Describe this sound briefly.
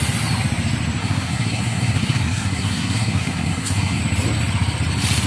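A steady low rumble.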